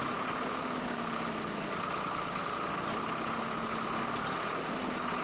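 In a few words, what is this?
DC motor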